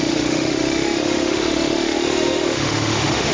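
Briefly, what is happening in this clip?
Quad bike (ATV) engine running steadily while riding, heard up close.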